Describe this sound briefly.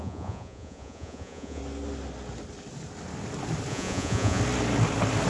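Car engine revving up and down as the car ploughs through deep mud with its wheels struggling for grip.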